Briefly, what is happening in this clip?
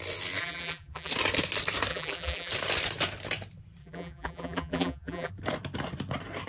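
Toy packaging being torn open by hand.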